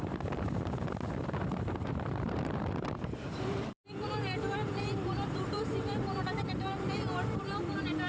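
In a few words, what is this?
car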